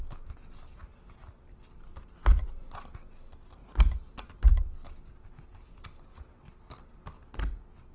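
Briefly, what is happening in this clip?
Baseball cards being handled and sorted on a table: irregular sharp clicks and taps, each with a low thump, about a dozen spread through, as cards are flipped through and set down.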